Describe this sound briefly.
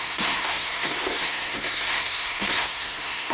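Tomato-spice masala sizzling in a karahi as boiled chana dal is stirred into it with a metal spatula, the spatula scraping the pan in several irregular strokes.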